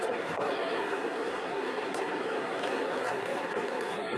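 A few short, sharp clicks and knocks as a wooden bench leg is turned by hand onto its metal mounting plate, over a steady low hiss.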